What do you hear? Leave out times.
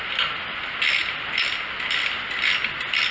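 Socket ratchet clicking in repeated short strokes as a bolt is backed out on a small engine.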